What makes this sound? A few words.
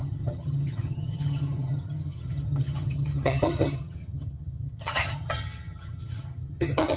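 dishes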